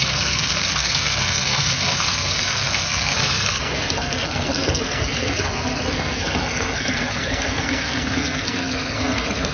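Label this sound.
bath tap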